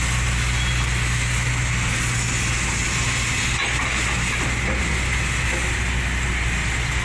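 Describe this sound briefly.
Diesel engines of a Hyundai 220LC-9S excavator and a dump truck running steadily.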